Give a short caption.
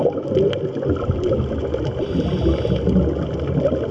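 Muffled underwater rumble and gurgling of scuba divers' exhaled bubbles, heard from an underwater camera.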